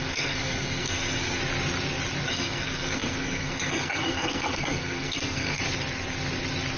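Bitter gourd and potato slices sizzling in oil in a steel pan on a low flame, with a utensil scraping and clicking against the pan as they are flipped and stirred. The scrapes come every second or so, busiest a little after the middle.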